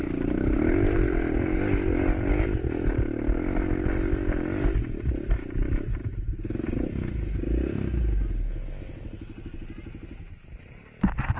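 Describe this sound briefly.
Motorcycle engine labouring in first gear, its revs rising and falling as it pulls over rough ground.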